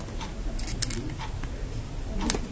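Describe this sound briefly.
Scattered small sharp clicks and taps of metal parts being handled as new carbon brushes are fitted into a motorcycle starter motor's brush holder, over a low steady hum.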